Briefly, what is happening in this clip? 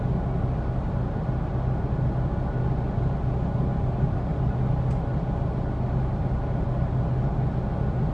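Steady drone of a New Flyer Xcelsior XD40 diesel city bus heard from inside the passenger cabin: a low engine hum with road noise, little change throughout.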